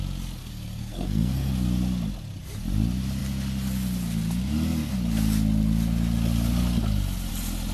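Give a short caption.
Nissan Patrol 4WD's engine under load as it crawls through a deep washout.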